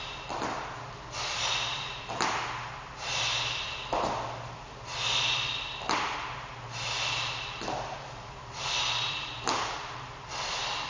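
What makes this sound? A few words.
breathing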